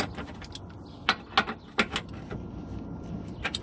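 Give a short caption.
Hand ratchet with a 15 mm socket working a chassis bolt under a car: irregular runs of sharp metallic clicks from the ratchet's back strokes, with the odd knock of the tool against the underbody.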